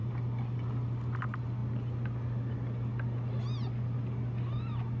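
Kittens meowing: two short meows, each rising and then falling in pitch, about three and a half and four and a half seconds in, over a steady low hum.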